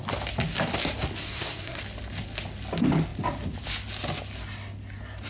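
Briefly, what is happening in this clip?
Plastic bubble wrap crinkling and tearing as it is pulled apart and stripped off a package.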